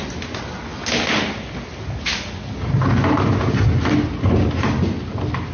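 Scissors snipping through an LED strip with a sharp click, then rubbing and knocking as the strip is pressed by hand into an aluminium LED profile channel.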